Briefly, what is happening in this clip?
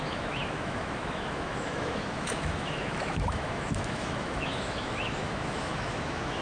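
Kayak paddle dipping and splashing in river water at irregular intervals, with small sloshes and knocks against a steady background hiss of moving water.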